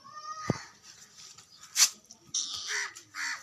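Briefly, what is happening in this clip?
Crows cawing in short series.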